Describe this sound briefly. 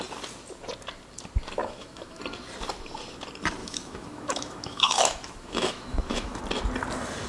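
Close-miked mukbang eating of dry fried curry chicken and rice by hand: chewing and biting with many irregular sharp crackles.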